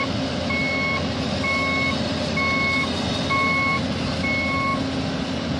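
Heavy-equipment backup alarm beeping six times, about once a second, over a steadily running engine.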